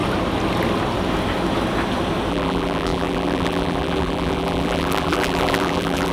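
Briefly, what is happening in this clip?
Water splashing and fizzing where a dense school of fish churns the surface, with wind rumbling on the microphone.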